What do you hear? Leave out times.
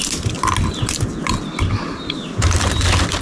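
Dry cream crackers snapped into pieces by hand, giving a string of sharp, crisp snaps.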